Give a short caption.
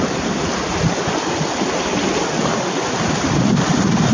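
Steady rush of sea surf and wind.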